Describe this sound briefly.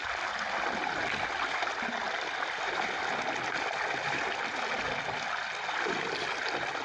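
Water gushing from a borewell's outlet pipe and splashing into standing floodwater, a steady rush of water.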